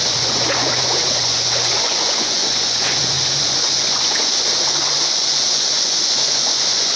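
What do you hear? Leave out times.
River water running steadily over a shallow riffle.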